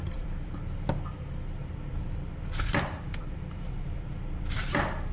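Knife slicing through a zucchini and chopping down onto a plastic cutting board: two sharp chops about two seconds apart, with a fainter knock about a second in.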